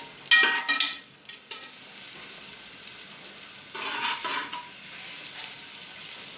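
Onion slices frying in hot oil in an aluminium pot with a steady sizzle. A steel ladle scrapes and clinks against the pot as it stirs, loudest about half a second in and again around three and a half seconds in.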